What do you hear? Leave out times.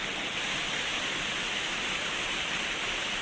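Steady rushing of water from a waterfall.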